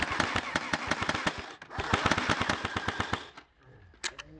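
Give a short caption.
Fully automatic airsoft guns firing long, very rapid bursts.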